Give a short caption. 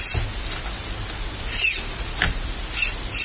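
LDARC X43 1/43 micro crawler's tiny motor and gearbox whirring in short throttle bursts as it creeps over rock, about a dozen and a half separate blips.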